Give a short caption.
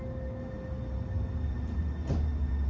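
Sound Transit Link light rail train pulling out of the station: a steady low rumble of motors and wheels on the rail.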